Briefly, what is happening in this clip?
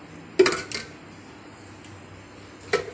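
Steel ladle clinking against a metal dish.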